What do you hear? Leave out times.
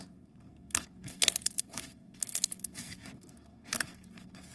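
Pink slime being pressed, folded and squished by hand.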